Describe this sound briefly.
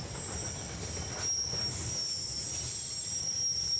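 Container wagons of a freight train rolling past at close range: a steady rumble of wheels on rail with scattered clicks and clatter from the wheels over rail joints. A thin high-pitched wheel squeal comes and goes several times.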